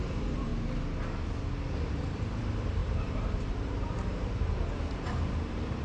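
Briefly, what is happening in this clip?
Road traffic.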